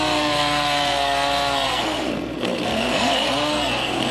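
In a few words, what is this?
chainsaw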